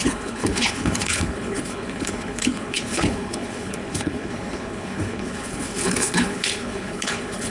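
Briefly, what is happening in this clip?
Scattered clicks and knocks of plastic and metal parts as a DeWalt brushless hammer drill's motor and gearbox assembly is handled and fitted into its open plastic housing half.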